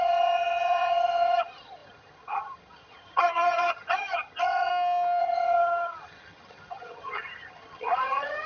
Urb., Salobreña, Granada, Espagne - Plage de Salobrena - Espagne Le marchand de pâtisseries
Plage de Salobrena - Espagne
Le marchand de pâtisseries sur la plage.
ZOO F6